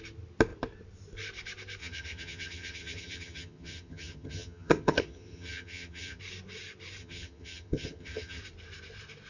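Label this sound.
blending brush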